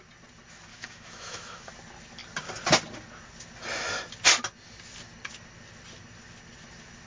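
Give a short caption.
Small plastic camera mount being handled on a workbench: a few sharp clicks and knocks, a brief rustle.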